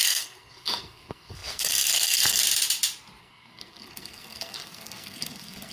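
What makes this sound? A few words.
bicycle chain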